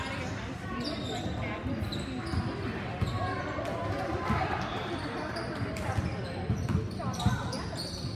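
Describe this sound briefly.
A basketball being dribbled and bouncing on a gym court during play, repeated thuds echoing in a large hall, with indistinct calls from players and onlookers throughout.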